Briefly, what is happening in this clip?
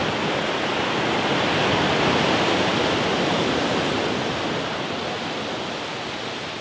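Gentle surf breaking and washing up a sandy beach.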